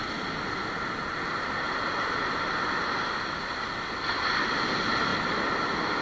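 Steady ocean surf with wind noise on the microphone, swelling a little about four seconds in.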